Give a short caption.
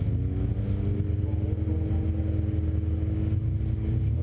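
Euro Rod race car's engine heard from inside the car, running while held stationary.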